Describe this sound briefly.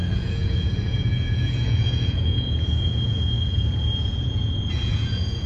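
Intermodal freight train with auto rack cars rolling by: a steady rumble of wheels on rail under a high, sustained wheel squeal.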